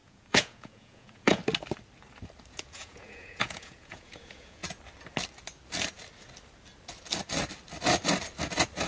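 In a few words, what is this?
bow saw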